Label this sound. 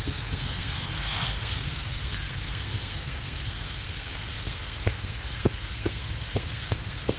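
gas stove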